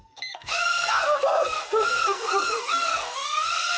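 Motors of a tiny CX-OF toy quadcopter spinning up about half a second in, a high whine of several close tones whose pitch rises and falls over and over as it flies, then cutting out suddenly at the end.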